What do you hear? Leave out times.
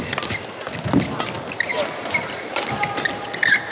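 Badminton rackets striking the shuttlecock in a fast doubles rally.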